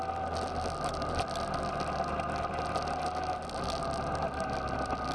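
Yamaha XJ6's inline-four engine running at steady revs under way, with a brief dip in level about three and a half seconds in.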